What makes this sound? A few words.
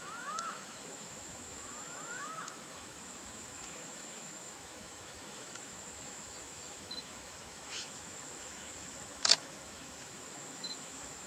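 insect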